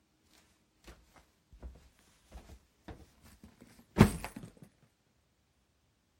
Sound effects > Objects / House appliances
Throwing Suitcase on bed
This is my small suitcase being picked up and thrown on top of my memory foam mattress on my bed at home. It was recorded with a Pixel 9 phone in the recording function.